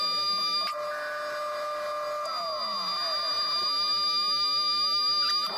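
1941 Bridgeport J-head milling machine running with a steady whine while it drills into the end of a square bar. A tone falls in pitch about two and a half seconds in, and a few sharp clicks come near the end as the drill is raised clear of the work.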